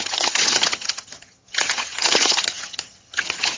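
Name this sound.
plastic bag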